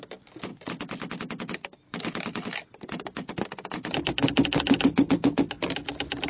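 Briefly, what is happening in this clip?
Hammer driving nails into bamboo strips and a wooden block.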